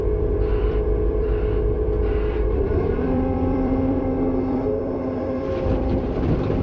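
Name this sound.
excavator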